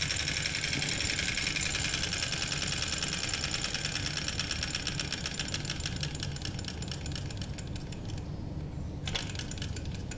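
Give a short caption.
Small model Stirling engines running on one flame, their pistons and flywheels making a fast, even mechanical clatter.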